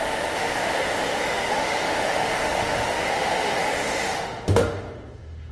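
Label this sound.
hair dryer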